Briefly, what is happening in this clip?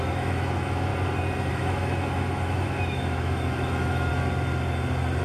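Liebherr R984C crawler excavator's diesel engine and hydraulics working under load while digging and loading: a deep, steady engine drone with higher tones that shift as the boom and bucket move.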